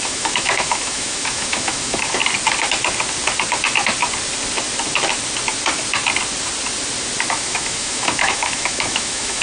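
Computer keyboard typing: short runs of quick keystrokes separated by brief pauses.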